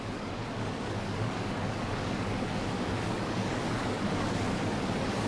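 Steady rushing of wind and open sea, even and unchanging, with a faint low hum underneath.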